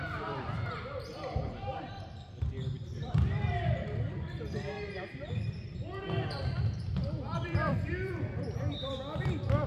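Basketball being dribbled and sneakers squeaking in short chirps on a hardwood gym floor, through a mix of players' and spectators' voices echoing around the gymnasium.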